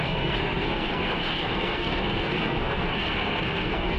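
Railway snowplow train running through deep snow, giving a loud, steady noise without breaks or rhythm.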